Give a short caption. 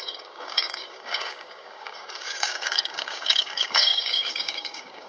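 Handling noise from a camera being carried and moved about.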